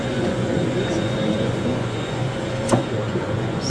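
Steady room hum with a faint held tone, and a single sharp click about two and a half seconds in.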